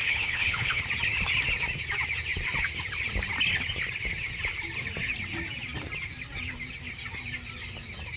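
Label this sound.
chicks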